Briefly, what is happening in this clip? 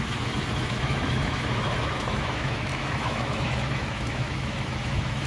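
Starch-coated chicken wing pieces deep-frying in a wok of hot oil: a steady, even sizzle of bubbling oil.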